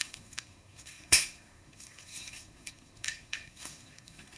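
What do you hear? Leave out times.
Antique single-shot pistol being handled and taken apart on a wooden table: scattered clicks and light knocks of metal and wooden parts.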